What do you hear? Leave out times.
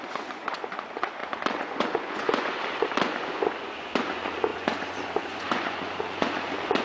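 Aerial fireworks bursting in rapid succession.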